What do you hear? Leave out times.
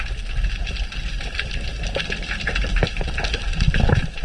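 Underwater ambience picked up by a diving camera.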